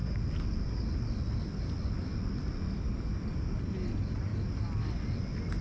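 Outdoor ambience: a steady low rumble with a constant high-pitched insect drone above it.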